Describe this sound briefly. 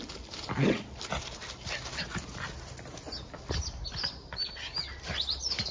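Two small dogs play-wrestling: scuffling and rustling on the grass.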